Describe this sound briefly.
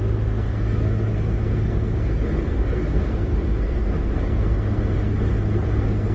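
Engine drone and road noise inside a car's cabin while cruising at freeway speed: a steady low hum over a constant rush of tyres and wind.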